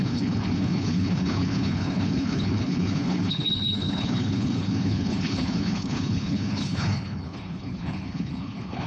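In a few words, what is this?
freight train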